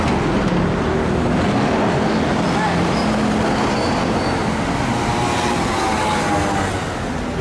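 City street traffic at close range: a small truck and then a van driving past, with engine rumble and tyre noise, easing a little near the end.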